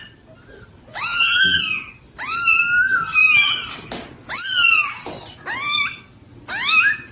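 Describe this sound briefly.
Young kittens mewing over and over: short, high mews that rise and fall in pitch, coming one after another with brief gaps.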